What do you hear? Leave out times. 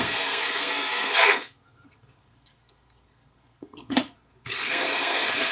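Cordless electric screwdriver driving screws into the steel top cover of a power amplifier.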